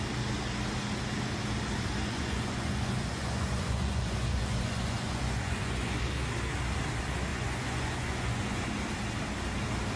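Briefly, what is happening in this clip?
A steady, loud industrial boiler running.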